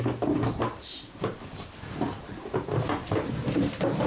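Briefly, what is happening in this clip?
Golden retriever puppies playing on a tile floor: an irregular run of clicks and knocks from scrambling paws and from toys and a plastic bottle being batted about, with a few short puppy vocal sounds mixed in.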